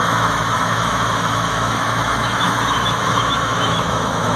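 Belarus 510 tractor powering a stationary wheat thresher, both running steadily under load: a low engine hum beneath a loud, even rushing whir from the threshing machine.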